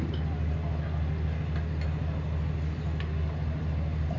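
A steady low mechanical hum, with a few sharp metal clicks from a spatula working roti on a flat griddle.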